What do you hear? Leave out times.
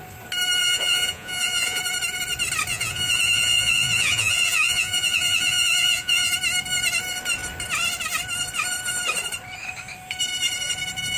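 Handheld electric rotary carving tool running at high speed, its burr cutting into ngọc am wood: a thin, wavering whine that dips as the bit bites and lifts.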